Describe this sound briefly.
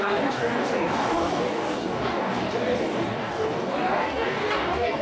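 Audience chatter: many voices talking at once in a steady babble, with no single voice standing out.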